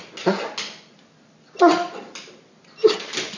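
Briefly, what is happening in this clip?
Old English Sheepdog giving a run of short, excited barks and whines while begging for a cookie, about half a dozen separate bursts.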